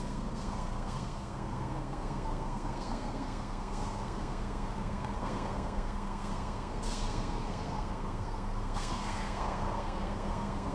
The church of Saint Jacob
The church of saint Jakob between Old Town Square and Náměstí Republiky in Malá Štupartská street, behind Ungelt. At the entrance is hanging human hand, referring to the old legend about the thief, who wanted to steal a statue of Maria. Holy Mother grasped his hand and didnt relese him untill the guards came in the moring.Another story connected to the church is about certain Jan z Mitrovic who was burried alive and the thirds goes about the famous hero Jan Tleskač from the book for boys by Jaroslav Folglar Stínadla se bouří.